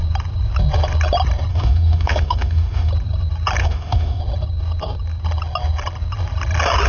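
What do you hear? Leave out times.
Sea water sloshing and splashing over an action camera mounted low on a windsurf board as it dips under and breaks the surface. A steady low rumble runs under scattered knocks.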